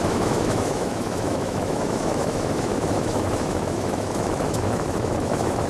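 Steady rush of wind buffeting the microphone, mixed with the rumble of an iceboat's runners sliding over the ice at speed.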